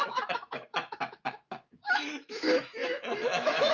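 Men laughing hard in rapid, choppy bursts that pause about halfway through and then start up again.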